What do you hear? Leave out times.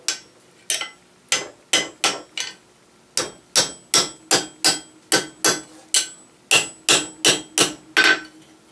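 Hand hammer striking a hot wrought-iron bar on an anvil, bending the bar's end round into a closed loop.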